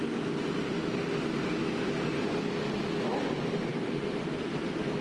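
Many superbike engines running together on the starting grid, a steady dense drone without clear individual revs.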